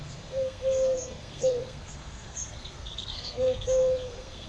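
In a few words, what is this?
birds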